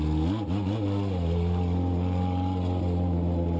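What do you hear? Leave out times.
Yamaha motorcycle engine heard from onboard, its pitch falling and rising with the throttle and gear changes.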